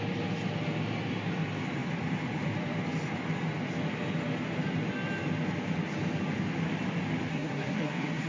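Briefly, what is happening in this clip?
Combine harvester running at work, heard from inside the cab.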